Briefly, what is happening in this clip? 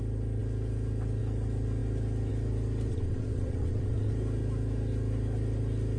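An engine on board a fishing boat running steadily: a loud, deep, constant-pitched drone that does not change speed.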